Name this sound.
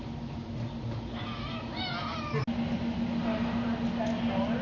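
voices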